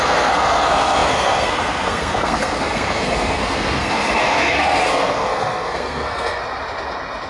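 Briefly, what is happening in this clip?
Double-deck electric trains passing one after another.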